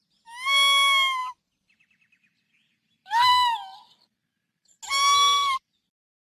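Raccoon dog giving three high-pitched whining calls, each under a second long, some dipping in pitch at the end. A faint quick run of ticks comes between the first two calls.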